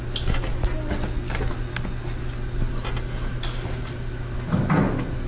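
A few scattered light clicks of a computer mouse, uneven and spaced out, over a steady low hum, with a brief soft noise near the end.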